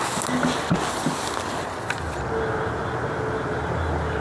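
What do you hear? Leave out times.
Footsteps and rustling through frost-covered dry weeds and brush.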